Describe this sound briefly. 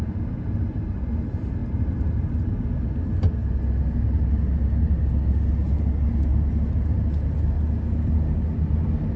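Steady low rumble of a car driving at road speed, engine and tyre noise heard from inside the cabin.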